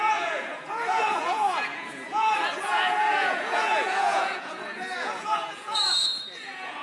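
Spectators shouting and yelling encouragement, many overlapping voices echoing in a gymnasium. A brief high whistle sounds about five and a half seconds in.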